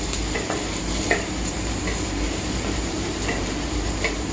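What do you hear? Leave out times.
Chopped onion, green chilli, capsicum and beans sizzling in oil in a non-stick kadai while a wooden spatula stirs them, with irregular light knocks and scrapes of the spatula against the pan over a steady frying hiss.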